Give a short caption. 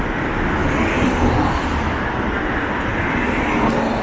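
Road traffic on a multi-lane city street: a steady wash of engine and tyre noise that swells now and then as vehicles pass.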